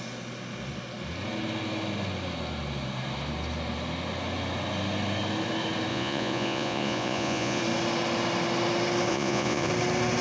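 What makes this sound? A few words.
truck engine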